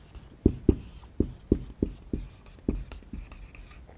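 Marker pen writing on a whiteboard: a quick run of short, faint strokes as a word is written out.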